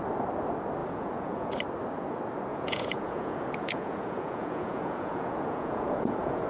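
Steady low rushing noise of a sailing yacht under way, with a few sharp clicks and one loud knock about six seconds in.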